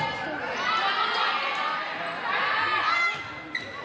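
Volleyball rally in a school gym: sharp hits of the ball on forearms and hands as it is passed, set and attacked, with players and spectators calling out and shouting. The sounds echo in the large hall.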